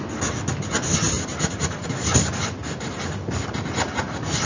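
Whiteboard marker scratching across a whiteboard in short, irregular strokes as a word is handwritten; faint.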